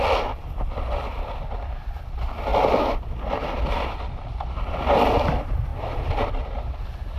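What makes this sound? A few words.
snowboard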